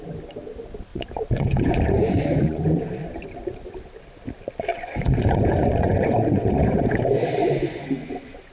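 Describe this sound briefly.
Scuba diver breathing through a regulator underwater.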